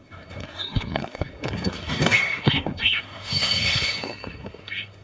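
Alexandrine parakeets clambering on a wire cage: scattered clicks and rattles of claws and beak on the wire, with short chirps and squawks.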